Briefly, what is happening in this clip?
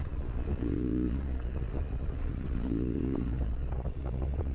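Motorcycle engine running steadily while riding, picked up close by the rider's camera.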